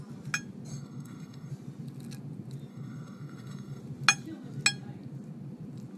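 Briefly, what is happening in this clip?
Metal serving cutlery clinking against a plate while a whole fish is carved and filleted: a handful of sharp, ringing clinks.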